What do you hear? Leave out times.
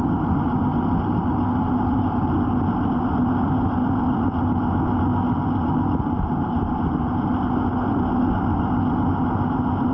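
Gauge 0 model locomotive running at a steady speed along the track, heard from on board: an even, unbroken running hum with no change in pitch or speed.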